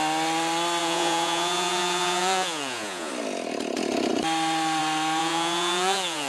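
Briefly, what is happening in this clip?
Husqvarna 450 Rancher two-stroke chainsaw running and cutting through a maple log.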